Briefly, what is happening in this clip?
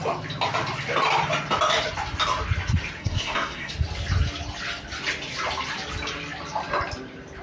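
Water running and splashing.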